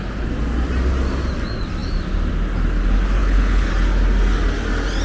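Low rumble of road traffic that swells and eases off, as of a vehicle passing close by, with a couple of faint chirps near the end.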